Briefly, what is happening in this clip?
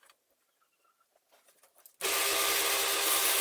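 Wood lathe running with a steady hum while sandpaper is held against the spinning wood, giving a dry rubbing hiss.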